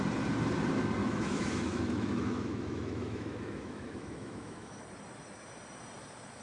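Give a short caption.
BNSF freight train's rear diesel locomotives (GE ES44DC distributed-power units) passing close by.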